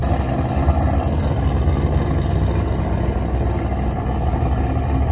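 A car engine running steadily at idle, a constant low rumble with a steady rushing noise over it.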